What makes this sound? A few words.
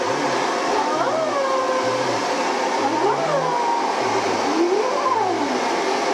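hair dryer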